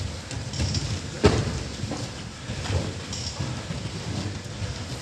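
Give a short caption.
Bare feet shuffling and bodies thudding and slapping on gym mats as pairs grapple in the clinch.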